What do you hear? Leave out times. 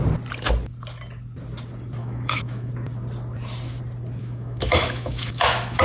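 Kitchen prep clatter: sharp clinks and knocks of a glass bowl, utensils and a metal sheet pan being handled on a counter, coming in scattered quick bunches. A low steady hum runs underneath.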